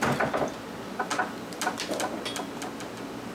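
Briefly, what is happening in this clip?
Light clicks and taps of soldering tools being handled, a soldering gun and a flux pen picked up and moved over the solar cells. A scatter of sharp ticks.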